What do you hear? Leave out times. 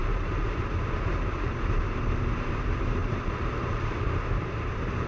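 Triumph Speed Triple's inline three-cylinder engine running at a steady pace while riding, under a steady, loud rush of noise.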